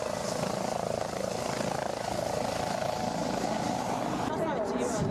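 Police helicopter, a Eurocopter EC135, flying low over the field with loud, steady rotor and turbine noise.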